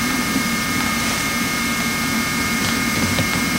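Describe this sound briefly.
Steady electrical hum with a faint high whine over a low hiss, unchanging throughout, with no other sound.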